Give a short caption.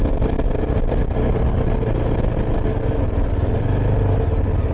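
Motorcycle engine running steadily while riding along a mountain road.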